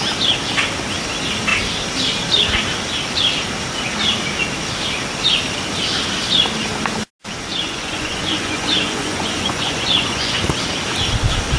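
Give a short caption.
Small birds chirping over and over in short, quick high notes, over a steady hiss, with a few soft low thumps.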